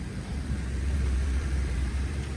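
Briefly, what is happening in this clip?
Piaggio Porter small flatbed truck driving slowly past at close range.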